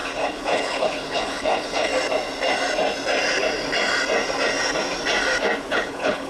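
Garden-railway model steam locomotive chuffing steadily as it runs, about four puffs a second, over a continuous hiss.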